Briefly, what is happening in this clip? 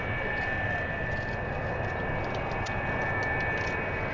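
The twin General Electric J79 turbojets of a McDonnell Douglas RF-4E Phantom II running at low power with a steady high whine.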